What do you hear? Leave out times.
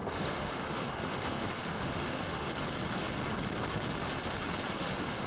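Strong wind blowing straight across the microphone: a loud, continuous rush of noise, heaviest in the low end, with no let-up.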